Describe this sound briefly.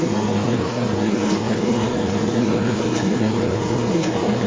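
A steady hum with several fixed tones runs throughout.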